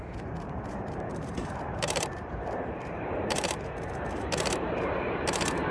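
Jet noise from a formation of a large four-engined jet and three fighter jets as it approaches, a steady rush growing louder. Several short clicks sound over it.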